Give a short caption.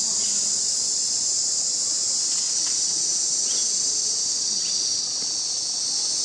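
Steady high-pitched insect chorus, a continuous shrill buzz that holds unchanged throughout.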